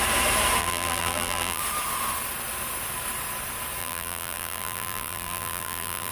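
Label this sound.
band saw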